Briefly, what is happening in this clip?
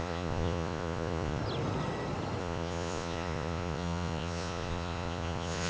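Wind rumbling on the camera microphone, with small birds chirping now and then: a few short high chirps and quick falling notes.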